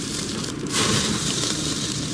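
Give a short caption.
Fatty A5 wagyu slices sizzling on the wire mesh of a yakiniku grill, fat dripping into the flame and flaring up, with scattered crackles.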